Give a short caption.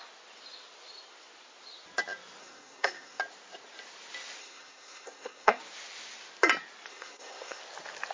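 Cooking utensils and pots clinking and knocking now and then over a faint steady sizzle.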